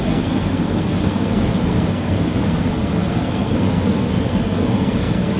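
Steady low hum of equipment fans and room ventilation, even and unchanging throughout.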